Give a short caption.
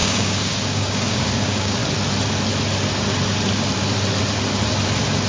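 Diced cucumber, celery, onion and potato sizzling in a pot, a steady hiss over a low hum.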